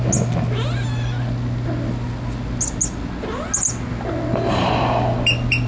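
A seven-month-old, mostly Bombay cat giving drawn-out meows and yowls with a plush toy at her mouth. A few short, high squeaks come in between, the loudest of them twice near the middle and twice near the end.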